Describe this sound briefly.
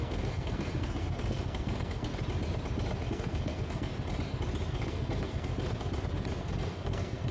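1949 Allard's engine idling steadily just after being started, an even, rapid beat of firing pulses.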